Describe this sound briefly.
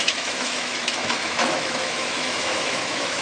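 Volvo EC290 crawler excavator's diesel engine running under load as its bucket digs into a pile of rocky earth and tips it into a dump truck's bed, with stones crunching and rattling in irregular bursts.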